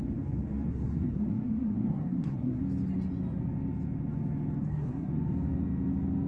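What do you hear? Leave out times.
Underfloor diesel engine of a Northern class 158 DMU idling steadily.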